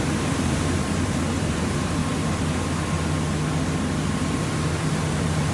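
Catamaran's diesel engines droning steadily under a loud, even rush of wind and water from the churning wake.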